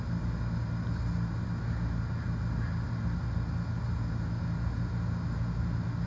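A steady low hum that does not change, with no other distinct sound.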